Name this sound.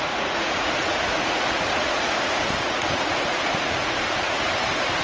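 rushing water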